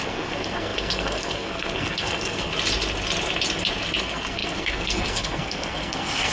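Batter-coated potato slices (aloo bhajiya) deep-frying in hot oil in a kadhai on a low gas flame: a steady sizzle with many small scattered pops, growing a little louder near the end.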